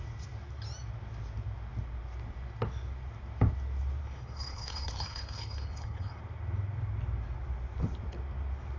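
Kittens wrestling and playing on carpet: two soft knocks about two and a half to three and a half seconds in, then a brief faint tinkling about four and a half seconds in, over a steady low hum.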